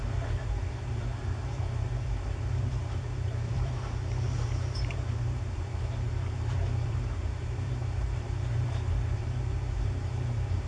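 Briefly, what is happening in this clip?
Steady low rumble with a faint hum, unchanging throughout, and a few faint ticks.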